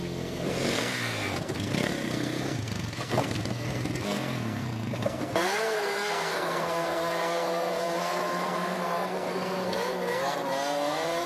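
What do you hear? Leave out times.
Off-road vehicle engine revving hard, its pitch rising and falling over and over.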